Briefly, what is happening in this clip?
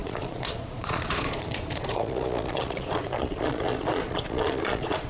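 Close-up eating: a person chewing and crunching mouthfuls of rice with fried potato and vegetables, full of irregular small wet mouth clicks and crackles.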